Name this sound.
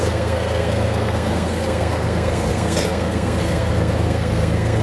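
car engine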